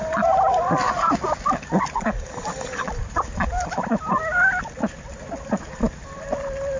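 A flock of free-range hens clucking and calling as they crowd in to feed, many short calls overlapping, with scattered short taps and clicks among them.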